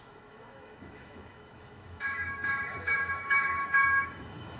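A tram's warning bell rings about five times in quick succession, about two strikes a second, over the low rumble of a tram running on its rails.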